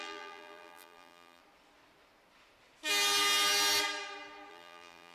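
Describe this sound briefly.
Train horn blowing in repeated blasts for the grade crossing as the train approaches.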